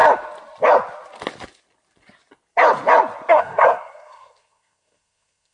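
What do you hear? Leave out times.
Russian-European laika barking.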